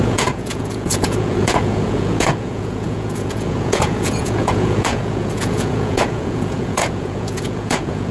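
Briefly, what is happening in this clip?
Sledgehammer blows on the top of a 50 hp three-phase electric motor's rotor shaft, driving the rotor out of its cast end bell.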